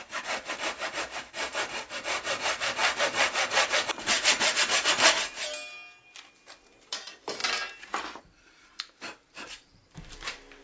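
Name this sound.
handsaw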